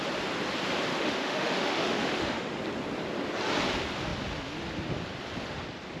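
Ocean surf washing in foaming sheets over shallow sand, with wind buffeting the microphone. The wash swells louder briefly about three and a half seconds in.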